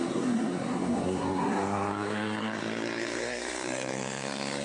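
Jet engines of a Boeing 737-800 airliner on final approach, flying low past: a loud, continuous engine noise with a whine whose tones shift and slide as the aircraft passes.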